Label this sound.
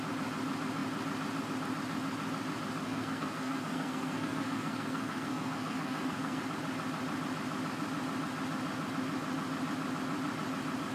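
truck engine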